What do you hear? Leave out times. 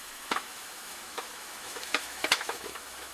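Bread rolls stuffed with raw köfte mince being set meat-side down on a hot cast-iron grill grate: a faint steady sizzle with several light taps as each roll is placed.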